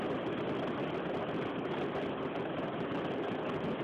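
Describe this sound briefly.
Fireworks display: a loud, steady, distorted rumble in which no separate bangs stand out.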